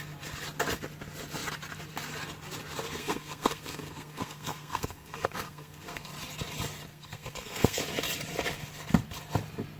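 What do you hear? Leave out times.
Car gearshift gaiter and its plastic frame being worked by hand.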